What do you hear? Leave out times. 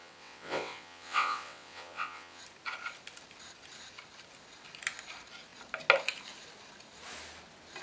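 Irregular small clicks and knocks of a hand tool prying the beading off a cabinet door.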